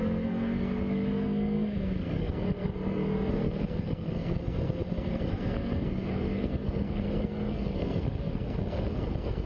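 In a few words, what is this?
car engine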